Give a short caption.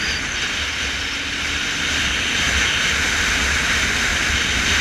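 Motorcycle cruising at a steady speed, its engine running under a steady rush of wind and road noise on the bike-mounted camera.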